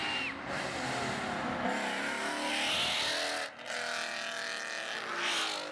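Cars accelerating hard along the street, their engines revving with the exhaust note rising in pitch. There is a short drop in level about three and a half seconds in, then another car accelerates past close by.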